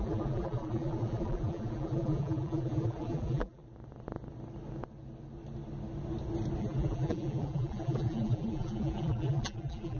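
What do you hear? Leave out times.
Steady car engine and road noise from following behind a 1968 Plymouth Road Runner.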